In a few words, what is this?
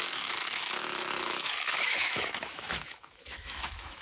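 rotary hammer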